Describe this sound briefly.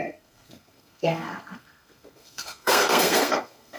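A spoon knocking and scraping against a mixing bowl as powdered sugar is scooped in and stirred into butter by hand, in short irregular clicks and clunks.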